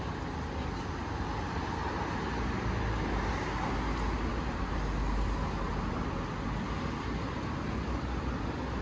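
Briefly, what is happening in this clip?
Steady road traffic on a busy city avenue: a continuous wash of passing cars and engine rumble.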